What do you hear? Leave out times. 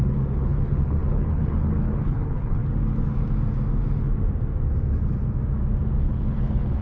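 A 2015 Mercedes-Benz GLA250's 2.0-litre turbocharged four-cylinder petrol engine running under way, heard onboard with steady road rumble.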